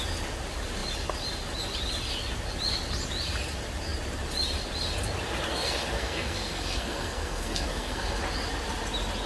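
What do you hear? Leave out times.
Steady hiss of light rain over a low rumble.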